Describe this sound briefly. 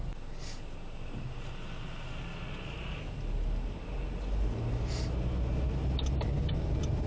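Car interior noise while driving.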